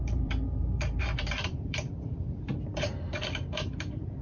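Small, irregular metallic clicks and ticks of an Allen wrench working the bolts of an Ender 3 V2's X-axis gantry wheels as they are tightened, sparse at first and then coming in quick clusters.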